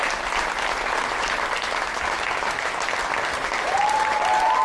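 Theatre audience applauding with dense, steady clapping. Near the end, high held voices cheering rise over the applause.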